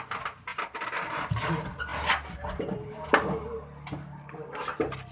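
Motorcycle tricycle heard from inside its sidecar while riding: the engine's low drone under a constant rattle of the frame and canopy, with two sharp knocks about two and three seconds in.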